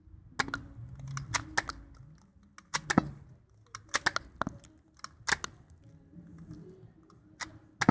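Sharp plastic clicks from a toy blaster being handled, about a dozen at irregular intervals, the loudest near the end.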